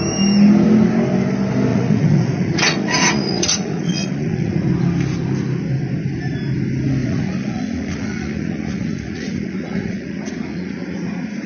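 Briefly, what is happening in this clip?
Road traffic: vehicles running past on the street, a low rumble that swells and fades.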